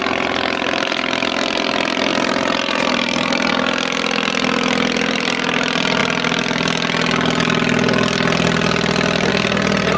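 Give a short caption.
Small propeller aircraft.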